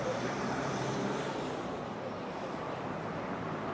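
Road traffic: a vehicle engine running steadily in the street, a little louder about a second in.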